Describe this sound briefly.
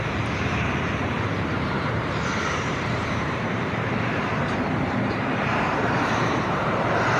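Steady road traffic noise: a continuous rush of passing vehicles.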